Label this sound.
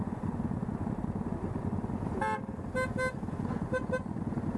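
motorcycle horn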